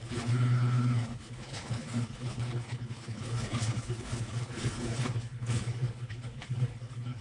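Stand-on mower's engine running steadily at high throttle while the deck cuts through tall, overgrown grass, the drone rising and dipping a little under the load.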